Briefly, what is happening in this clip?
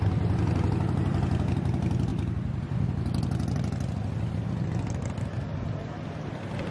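Road traffic passing close by.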